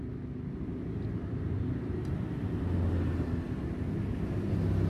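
A nearby motor vehicle's engine running, a low steady hum that swells about three seconds in, as street traffic goes by.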